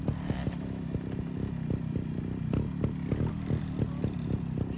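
Trials motorcycle engine running and revving, with a regular pulse of about four to five beats a second.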